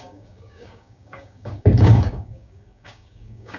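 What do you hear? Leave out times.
Clattering knocks as things are moved about during cleaning.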